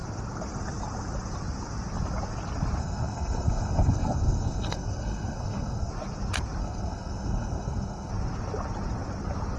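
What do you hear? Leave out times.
Wind on the microphone and small waves on the water at the bank, a steady low rumble. Three sharp clicks stand out.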